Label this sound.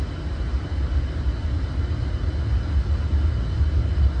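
train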